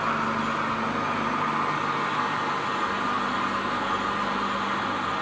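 Metal lathe running steadily with its spindle turning: a continuous machine drone with a steady low hum.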